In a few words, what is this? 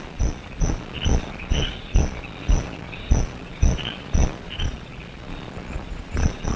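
cricket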